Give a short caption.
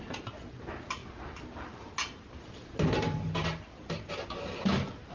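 Stainless steel milk pail and its lid clanking against the pasteurizer tank as the pail is settled onto its brackets and the lid is fitted. A scatter of sharp metal knocks.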